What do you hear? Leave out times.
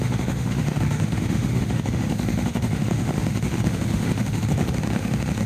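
Top Fuel dragster's supercharged nitromethane V8 idling loudly and steadily on the starting line before the burnout.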